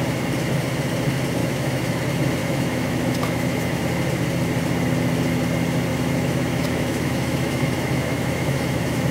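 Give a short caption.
Steady low mechanical hum in the room.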